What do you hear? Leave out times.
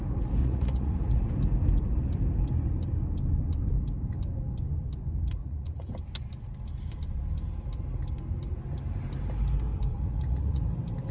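Honda CR-V on the move, heard as a steady low rumble of road and tyre noise from inside the car.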